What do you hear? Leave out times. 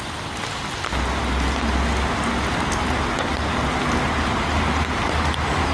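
Steady rain hiss with scattered sharp ticks of single drops.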